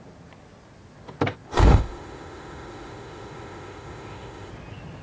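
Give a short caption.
A car door shutting: a short click.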